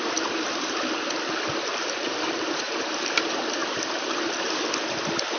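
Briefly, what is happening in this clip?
Shallow rocky stream running steadily, an even rush of water with scattered small clicks over it.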